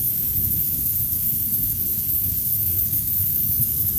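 Steady hiss over a low rumbling hum, with no speech: the background noise of the recording during a pause in the talk.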